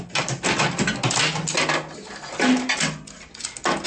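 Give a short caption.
Irregular runs of sharp clicks, taps and clatter from hand tools and sheet-metal parts as a scrap microwave oven is taken apart.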